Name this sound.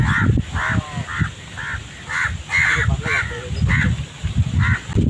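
crow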